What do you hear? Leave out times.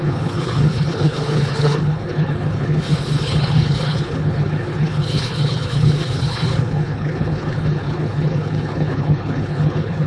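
Grizzly wood lathe running with a steady motor hum while a hand-held gouge cuts the spinning wooden blank.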